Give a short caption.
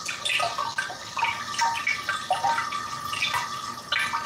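Small ceramic tabletop cascade fountain, water trickling from pitcher to pitcher into the tiered bowls with a faint, constant patter of drips.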